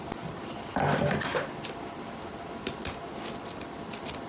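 Scissors cutting ribbon: a few faint, sparse snips and clicks of the blades. A short, louder rustle of the ribbon and deco mesh being handled comes about a second in.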